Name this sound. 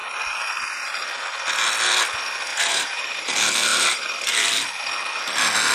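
metal lathe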